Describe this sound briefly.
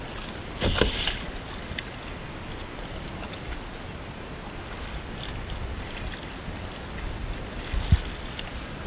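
Kayak paddle strokes.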